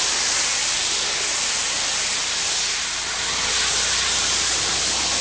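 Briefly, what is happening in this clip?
High-pressure water jet from a pressure-washer wand hissing steadily as it blasts spray paint off a concrete sidewalk.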